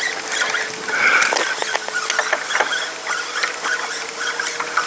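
Small waves lapping against a boat hull, with scattered light clicks and a faint steady hum.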